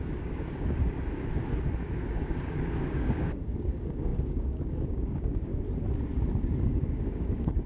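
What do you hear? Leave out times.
Wind rumbling heavily on the microphone of a camera riding on a racing bicycle in a moving pack of cyclists. The rumble shifts abruptly several times.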